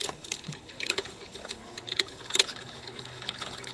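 Scattered light clicks and taps of a screwdriver, plastic wire connectors and the control board being handled while a furnace control board is mounted, with a faint low hum in the second half.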